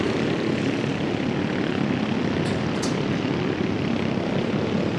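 Engines of a pack of junior off-road race karts buzzing as they race over a dirt track, a steady drone.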